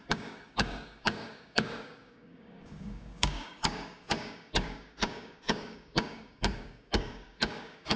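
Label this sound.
hammer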